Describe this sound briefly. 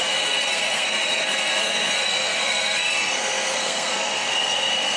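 Electric hand mixer running steadily at high speed, its beaters whipping thick cake batter in a bowl.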